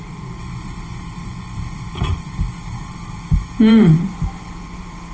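Low steady hum under quiet room tone, with a few faint knocks and one short vocal sound falling in pitch about four seconds in.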